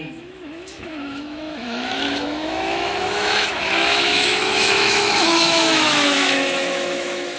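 Race car engines at full throttle in a roll race, a 1000 hp Nissan R35 GT-R against a 2JZ-engined Toyota Corona. The engine note climbs steadily in pitch, drops at a gear change about five and a half seconds in, then carries on.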